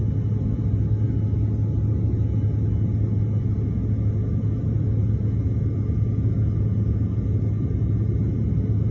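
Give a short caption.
Jet airliner cabin noise in flight, heard inside the cabin by the window: a steady low drone of engines and airflow, with a few faint steady higher tones, unchanging throughout.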